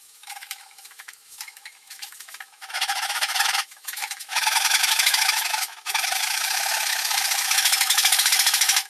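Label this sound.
handsaw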